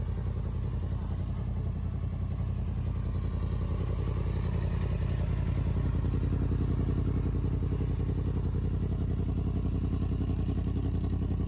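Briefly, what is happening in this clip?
Yamaha MT-10 SP's 998 cc crossplane inline-four engine idling steadily through an exhaust with the catalytic converter removed.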